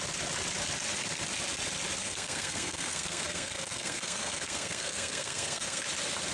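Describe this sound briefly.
Heavy rain pouring down steadily: a dense, even hiss made of countless small drop impacts on the ground and leaves, holding at one level throughout.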